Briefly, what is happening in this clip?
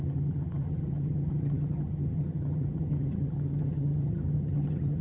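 Boeing 747 cabin noise during the climb after takeoff: a steady, low rumble of engines at climb power and airflow, heard from a seat over the wing.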